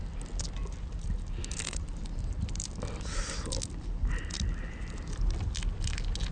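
Raw shrimp being peeled by hand: the shell crackling and tearing away from the flesh in a string of small clicks and rustles.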